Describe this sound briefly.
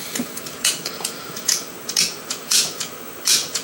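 Plastic parts of a Transformers Decepticon Dropshot action figure clicking and snapping as its weapons are folded away by hand: about eight sharp clicks at uneven intervals.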